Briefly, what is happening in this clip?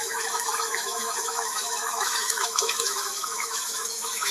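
Chicken curry gravy bubbling and sizzling in a pan as a wooden spatula stirs through it, with many small wet pops.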